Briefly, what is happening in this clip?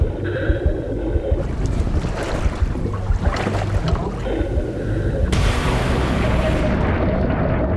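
Sea and boat noise.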